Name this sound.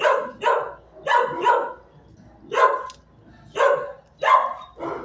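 dog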